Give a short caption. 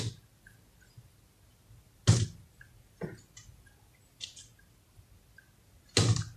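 A knife blade cutting through a dry bar of soap.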